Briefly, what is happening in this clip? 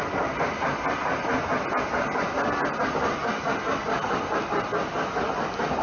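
Narrow-gauge steam train under way, heard from an open carriage window.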